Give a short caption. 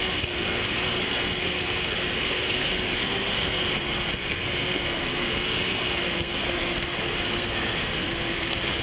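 Electric pusher motor and propeller of an RC foam plane running in flight, heard from on board under heavy wind rush over the microphone.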